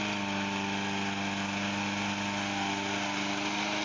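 A small single-cylinder lawnmower engine, fuelled on ethanol alone, running steadily at high speed under load while it drives the mower across the grass. The pitch holds steady.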